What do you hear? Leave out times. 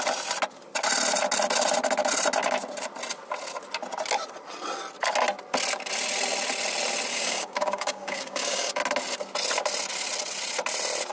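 Wood being worked by hand with an abrasive tool: irregular rubbing strokes in spells with short pauses between, a few of them sharper and louder.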